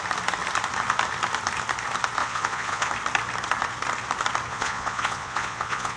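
Crowd applauding: many hands clapping at once in a dense, even patter.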